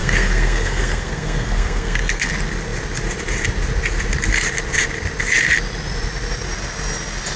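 Light clicking and rattling of small beads and bangles as a beaded necklace is handled, a few short clusters of clicks, over a steady low background hum.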